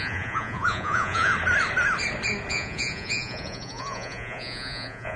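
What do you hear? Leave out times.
Birds calling: two runs of quick, repeated up-and-down chirps over a busy chatter of higher, faster bird notes.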